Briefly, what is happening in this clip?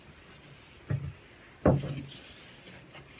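Crumpled newspaper rubbing against a glass mirror in faint wiping strokes.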